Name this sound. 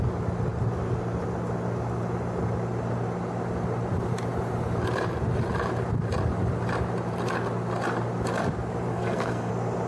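motor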